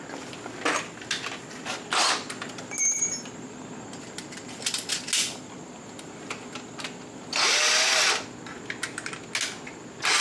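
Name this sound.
electric drill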